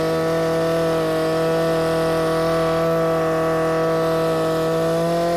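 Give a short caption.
Maruyama 26cc, 34 mm bore two-stroke brush cutter engine run at high revs.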